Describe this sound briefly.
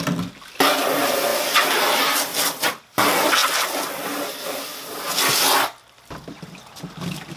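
Garden hose spray nozzle spraying water into a plastic storage tote to rinse it out, water splashing against the plastic.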